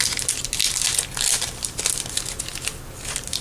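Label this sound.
packaging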